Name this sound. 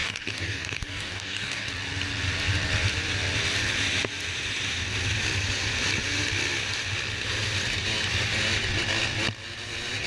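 motorcycle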